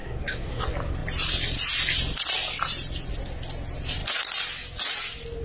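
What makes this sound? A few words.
crushed plastic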